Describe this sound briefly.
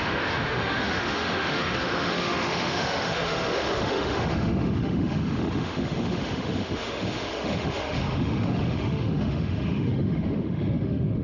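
Jet airliner passing by.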